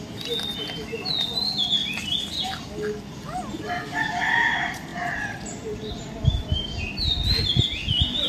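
Birds calling in the background: two runs of short, falling high chirps and a longer call around the middle. Low bumps come in near the end.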